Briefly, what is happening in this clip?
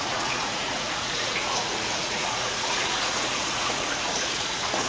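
Indoor fountain's water splashing into its basin: a steady hiss that holds an even level throughout.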